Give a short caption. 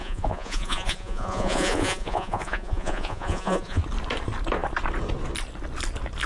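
Close-miked eating of braised meat and rice: chewing and biting with many quick, irregular wet clicks and smacks.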